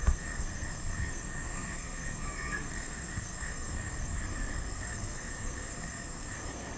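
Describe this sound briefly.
Steady chorus of insects.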